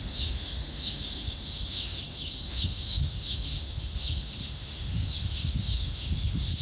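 Small birds chirping, short calls repeated about two to three times a second, over a low outdoor rumble.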